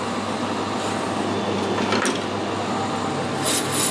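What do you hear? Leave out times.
Metal lathe running with a bearing-bronze sleeve spinning in the chuck, with a steady hum.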